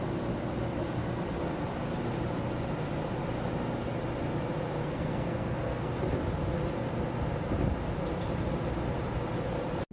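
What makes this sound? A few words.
street ambience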